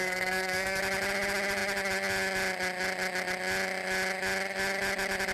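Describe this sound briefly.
Electric motors and propellers of a small radio-controlled aircraft running at a steady, loud buzzing whine that wavers slightly in pitch. It is heard close up through the aircraft's onboard camera.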